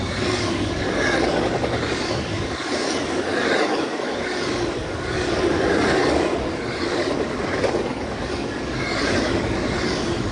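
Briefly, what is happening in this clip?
Double-stack container freight train passing close by, its wagon wheels clattering over the rail joints in a fast, steady rhythm.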